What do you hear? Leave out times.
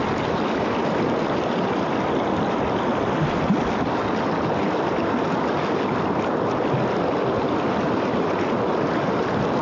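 Rushing river water: a steady, even rush that holds at the same level throughout.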